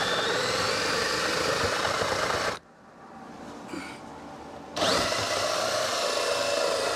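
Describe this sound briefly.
Cordless drill running a hole saw through exterior lap siding, cutting out from a pilot hole drilled from the inside. It runs in four bursts of steady whine with short pauses between them.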